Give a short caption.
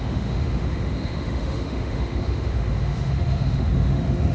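Caltrain passenger train running on the track, heard inside the passenger car: a steady low rumble that slowly grows louder as the train picks up speed.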